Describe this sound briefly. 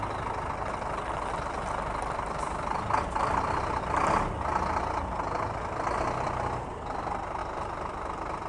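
Heavy diesel truck engine idling steadily.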